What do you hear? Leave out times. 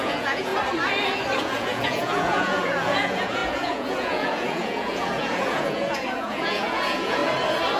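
Crowd chatter: many people talking at once, a steady din of overlapping voices with no single speaker standing out.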